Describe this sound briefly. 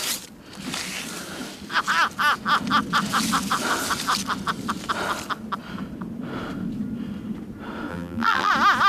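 High-pitched laughter in fast, even "ha-ha" pulses.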